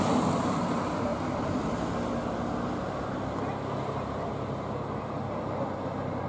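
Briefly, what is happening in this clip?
Road traffic.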